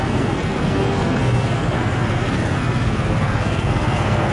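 A steady low mechanical rumble with a humming tone, from a running motor.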